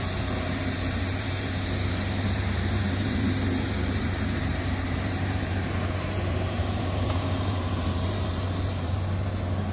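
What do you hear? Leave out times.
Diesel engine of a Shacman heavy-duty truck idling steadily.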